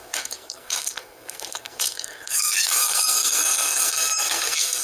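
A few sharp clicks, then from about two and a half seconds in a battery-powered TrackMaster Duncan toy engine's small electric motor and gears whirring with a steady high whine, running at a good speed.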